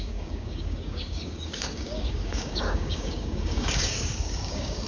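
Steady low outdoor rumble, like wind on the microphone, with a couple of sharp clicks from handling a spinning rod and reel; the loudest click comes about four seconds in.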